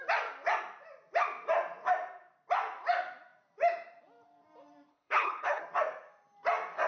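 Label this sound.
dog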